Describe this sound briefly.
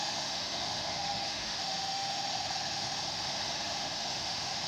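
Homemade electric motorcycle motor spinning the raised rear wheel free, with no load: a steady high whine over a loud rushing hiss.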